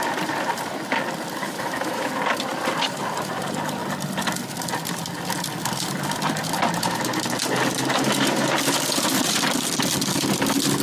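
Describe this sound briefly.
Small hard wheels of a plastic toddler trike clattering and ticking over a concrete sidewalk, with street traffic behind.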